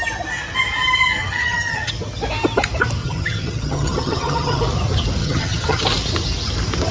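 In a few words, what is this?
rooster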